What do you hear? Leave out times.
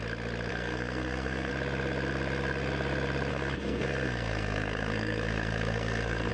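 Zetor 7245 tractor's four-cylinder diesel engine running.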